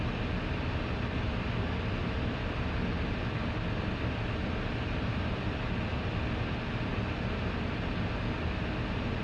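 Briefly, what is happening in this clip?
Steady, even background hiss of room tone with a faint constant hum, with no other sounds.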